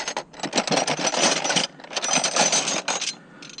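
Steel combination spanners clinking and rattling against each other as a gloved hand rummages through them in a plastic toolbox tray. The clatter comes in three long runs with short pauses between.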